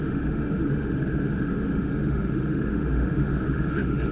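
Cockpit noise of a Gulfstream G550 business jet on short final: a steady low rumble of airflow and its twin Rolls-Royce BR710 turbofans, with a faint even higher hum above it.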